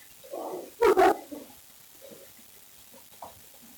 Soundscapes > Indoors
Night moaning. Netflix and Chills up stairs.
Little recording i made with my girl, good for cuckold games and themes. Simulating having sex up stairs, audio boosted. She got little bored at the end if the movie
female, moan, moaning, orgasm, sex